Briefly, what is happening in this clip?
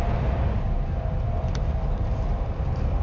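Steady low rumble of a KTX high-speed train running, heard inside the passenger car.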